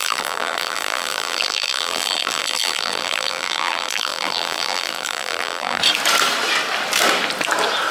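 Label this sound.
cutlery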